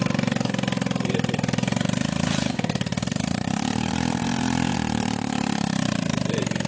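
The engine of a homemade small tractor built from scrap parts runs with a steady, rapid beat. From about three and a half seconds in it is revved up and falls back down.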